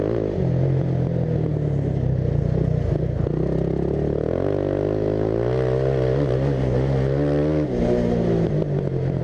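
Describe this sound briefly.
Racing ride-on lawn mower engine, heard close up from the driver's helmet, revving up and dropping back again and again as it accelerates and lifts off around the track.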